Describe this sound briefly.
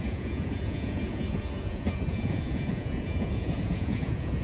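Freight train's tank cars and open hopper cars rolling past on the track.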